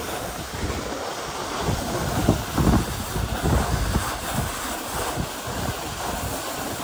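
Skis sliding over packed snow with a steady hiss, with wind buffeting the microphone in uneven low gusts.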